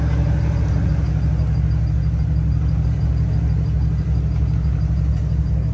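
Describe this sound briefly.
Jeep engine and drivetrain running as it drives: a steady low rumble that eases slightly.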